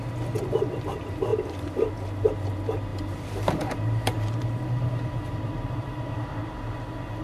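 Coolant gurgling in a 2001 GMC truck's radiator hose as the hose is squeezed by hand to push air out of the cooling system: a run of short burbles about two a second, then two sharp clicks a little past halfway.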